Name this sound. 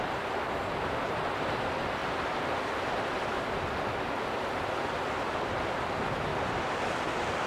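surf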